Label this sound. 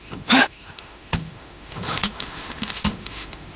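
martial arts strikes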